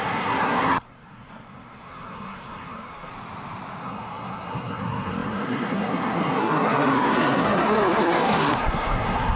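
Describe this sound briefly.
Audi A4 saloon driving toward the microphone, its engine and tyre noise swelling steadily louder as it approaches. This happens in three takes, each cut off abruptly at its loudest.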